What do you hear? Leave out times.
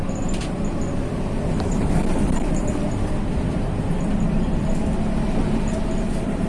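Bus engine running steadily with road noise, heard from inside the driver's cab while driving.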